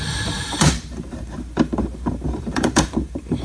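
Hard plastic graded-card slabs clicking and tapping as they are handled and set down: one sharp clack about half a second in, then lighter clicks.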